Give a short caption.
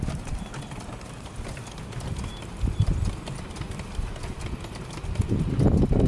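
Miniature railway train passing, its wheels clicking in a steady rhythm over the rail joints.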